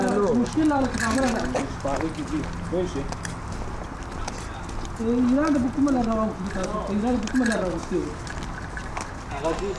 Thalgau, Austria - Walking with refugees II
A group of refugees during a walk from their camp to a church community for an afternoon coffee. This is a regular activity initiated by local volunteers when the first refugees arrived to Thalgau in summer 2015. At the beginning it was mainly Syrians, most of whom meanwhile got asylum and moved to other places, mainly Vienna. The ones remaining are mostly men from Afghanistan and Iraq, who recently got joined by a group from Northern Africa. According to Austria’s current asylum policy they barely have a chance to receive asylum, nevertheless the decision procedure including several interviews often takes more than a year. If they are lucky, though, they might receive subsidiary protection. Despite their everyday being dertermined by uncertainty concerning their future, they try to keep hope alive also for their families often waiting far away to join them some day.
During the last year, the image of refugees walking at the roadside became sort of a commonplace in Austria.